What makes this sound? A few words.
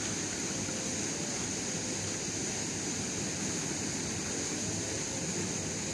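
wading splash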